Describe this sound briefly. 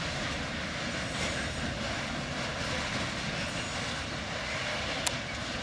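Freight train of covered hopper wagons rolling past, its wheels running steadily on the rails.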